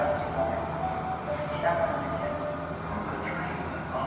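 Osaka Metro 80 series linear-motor subway train approaching through the tunnel, a steady low rumble.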